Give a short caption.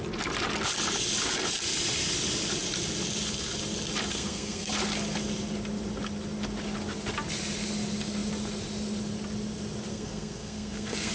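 Food sizzling in a hot pan.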